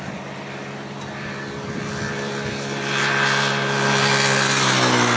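Motorcycle passing along the highway. Its engine grows steadily louder, peaks near the end, then drops in pitch as it goes by.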